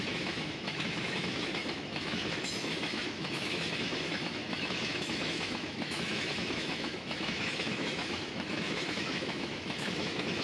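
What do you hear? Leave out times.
Long container freight train passing: a steady rumble of steel wheels on rail, with repeated clickety-clack as the wagons' wheels cross rail joints.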